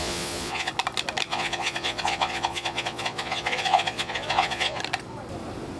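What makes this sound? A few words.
stirring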